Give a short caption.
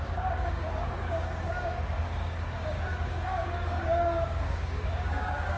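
Steady low rumble of idling truck diesel engines, with people talking in the background.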